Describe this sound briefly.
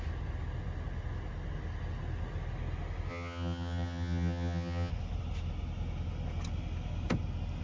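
5.7-litre Hemi V8 idling, a steady low rumble heard with the door open.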